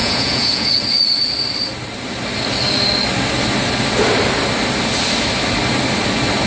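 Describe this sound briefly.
Metal lathe running, turning a gearbox output shaft in its chuck.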